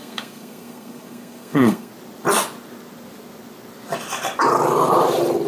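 French Bulldog barking at its owner for attention: two sharp barks about one and a half seconds in, a few short yips, then a long, continuous growling grumble starting about four and a half seconds in.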